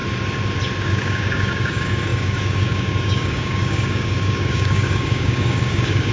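Distant diesel locomotive approaching on the line, its engine a steady low rumble that slowly grows louder.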